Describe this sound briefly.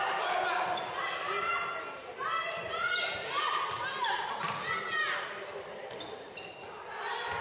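A handball bouncing on the sports-hall floor during play, amid high voices shouting and calling across the echoing hall.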